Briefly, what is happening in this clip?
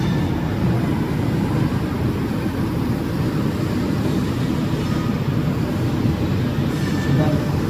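Steady low hum of industrial machinery.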